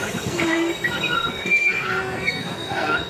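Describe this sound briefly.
Railway passenger cars rolling slowly past, steel wheels clacking on the rails and squealing. Short high squeals come and go.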